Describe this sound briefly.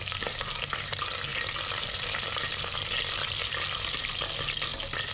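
Hot oil sizzling and crackling in a steel pressure cooker as a tempering of dried red chillies, curry leaves, cumin and mustard seeds fries, stirred with a steel ladle. The sizzle holds steady throughout.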